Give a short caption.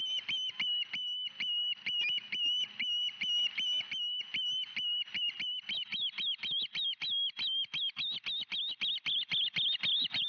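Juvenile osprey food-begging.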